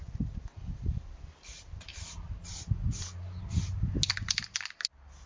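Aerosol spray paint can hissing in short bursts, about seven in all, the last a stuttering run that stops about four and a half seconds in, as paint is sprayed onto a chain-handled axe head. A low rumble sits underneath.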